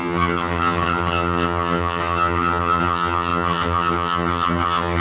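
A gull calling: a long run of repeated laughing notes, about four a second, growing louder toward the middle.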